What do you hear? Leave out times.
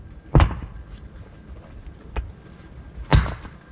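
Split firewood being handled and stacked.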